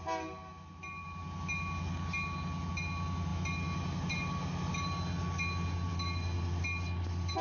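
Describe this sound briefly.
Diesel-electric freight locomotives, a Union Pacific unit leading and CSX units trailing, passing close by under power with a loud, steady low engine drone.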